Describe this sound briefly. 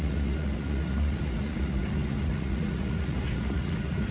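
Cabin noise of a Boeing 737-900ER taxiing on its CFM56-7B engines.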